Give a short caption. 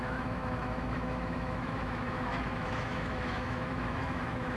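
Car engine idling and rumbling along at low speed, a steady unchanging drone.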